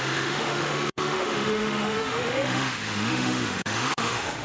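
Dirt bike engine revving hard while climbing a steep slope, its pitch rising and dipping. The sound breaks off for an instant about a second in.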